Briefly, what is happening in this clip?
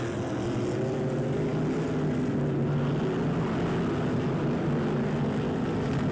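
A pack of BriSCA F1 stock cars' V8 engines running loud at race pace, several engine notes overlapping and their pitch rising and falling over and over as the cars lift off and accelerate around the oval.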